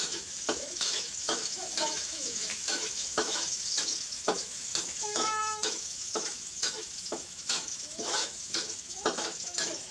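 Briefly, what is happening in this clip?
Metal ladle scraping and clicking against a steel wok on a gas burner, with light sizzling.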